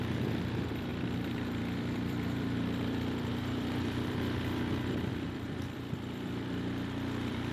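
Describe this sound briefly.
Small fishing boat's outboard motor running at a steady pitch while the boat is under way, over a constant hiss of wind and water.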